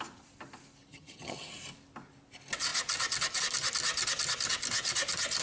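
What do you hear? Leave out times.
Hand gouge carving the bowl of a maple spoon.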